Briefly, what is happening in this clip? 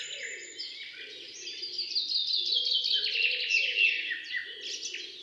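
A chorus of songbirds, many high chirps and trills overlapping at once.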